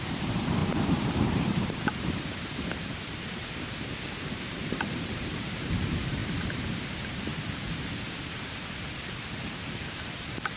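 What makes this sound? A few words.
thunderstorm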